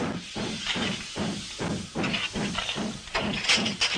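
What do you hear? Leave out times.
A JNR Class 9600 steam locomotive working under steam.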